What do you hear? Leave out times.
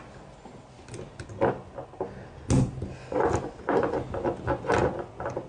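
Plastic K'nex rods and connectors clicking and clattering as they are handled and snapped together, in irregular clicks with a few louder snaps.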